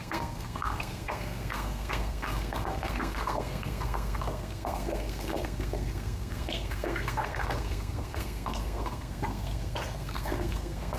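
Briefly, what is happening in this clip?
A dog chewing sausages: soft, wet smacks and clicks of jaws and tongue in irregular runs with short pauses between.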